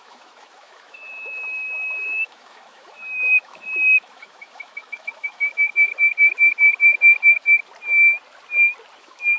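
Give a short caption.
Hoopoe lark singing.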